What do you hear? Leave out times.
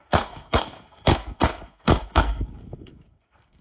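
CZ Shadow 2 pistol fired rapidly in an IPSC stage.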